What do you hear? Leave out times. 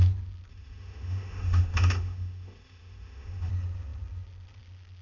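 Off-road vehicle crawling over rock ledges: a steady low rumble from the running vehicle, with clunks and knocks from the body and suspension.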